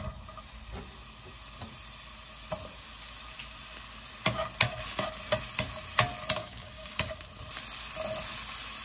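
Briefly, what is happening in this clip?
Sliced onion, mushrooms and ham sizzling in oil in a nonstick pan as they are stirred with a spatula.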